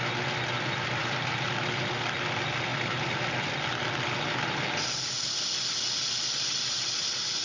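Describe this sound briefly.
Metal lathe running while a carbide-insert tool turns a step into a round metal workpiece: a steady machine hum with cutting noise.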